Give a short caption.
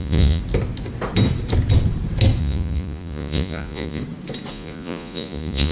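Flathead screwdriver prying at the metal retaining clip on a Kwikset deadbolt's lock core.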